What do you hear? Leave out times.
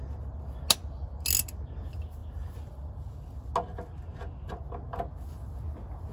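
Ratchet wrench with a 5/8-inch socket clicking in scattered single clicks and short runs as it loosens the oil pan's drain plug. A steady low hum runs underneath.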